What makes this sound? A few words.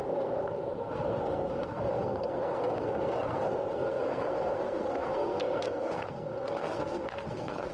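skateboard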